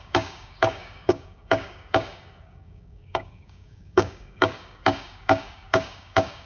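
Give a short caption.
A nail being driven into a wooden trellis brace with a makeshift striker that is heavier than a hammer, used because no hammer was brought.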